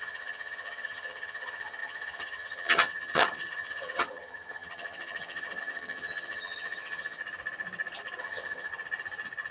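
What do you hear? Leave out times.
A heap of straw burning, with scattered small crackles, over a constant high-pitched drone.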